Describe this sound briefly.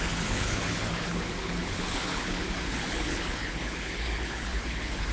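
Road traffic on a wet city street: a steady low engine hum from cars.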